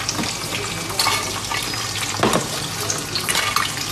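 Oil frying with a steady hiss and scattered crackles, with a few sharper clicks, the loudest about two and a half seconds in.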